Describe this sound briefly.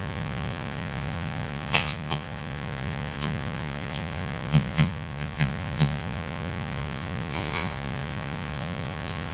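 A slotted spoon stirring pork in tomato sauce in a stainless steel pot, scraping and clicking against the pot's sides and bottom.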